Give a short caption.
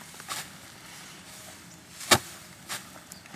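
Bundles of harvested rice stalks being beaten by hand against a wooden slatted threshing rack to knock the grain off.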